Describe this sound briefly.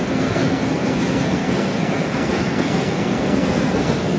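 Freight train of tank wagons and open wagons rolling past, a steady noise of wagon wheels running on the rails.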